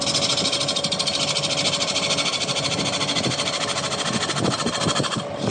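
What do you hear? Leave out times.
Large wood lathe running while a turning tool cuts the spinning wood, in several short stretches that change abruptly.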